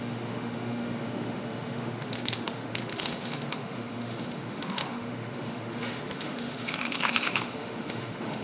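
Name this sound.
seasoning packet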